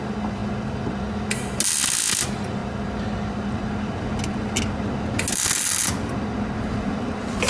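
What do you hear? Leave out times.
Wire-feed (MIG) welder tack-welding a new steel floor pan into place.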